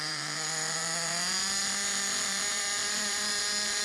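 Tiny 3.5 cc two-stroke nitro glow engine running on its own after being pull-started, a high, steady buzz. Its pitch dips briefly about the start, then climbs and holds.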